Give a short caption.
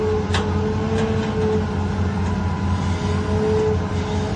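Hitachi crawler excavator's diesel engine running under load while the bucket digs and lifts soil, with a steady whine over the engine rumble.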